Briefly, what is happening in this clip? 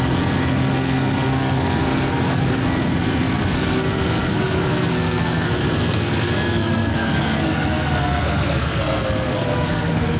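Midland Bluebird MCW Metrobus double-decker bus running under way, its engine note holding steady for most of the time.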